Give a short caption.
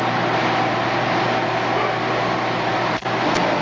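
Steady hiss and a low hum on an old videotape soundtrack, with no clear sound from the game itself.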